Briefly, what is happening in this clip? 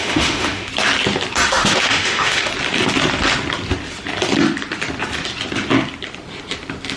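A cardboard shoebox and its paper wrapping being opened and handled by hand: irregular rustling and crinkling with many short, sharp scrapes.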